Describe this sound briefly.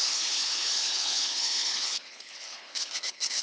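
Pork neck sizzling on a charcoal grill.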